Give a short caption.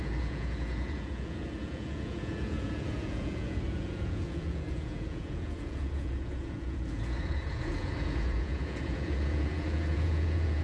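Scania L113CRL bus's rear-mounted diesel engine running as the bus drives, heard from inside the passenger cabin with a constant low rumble.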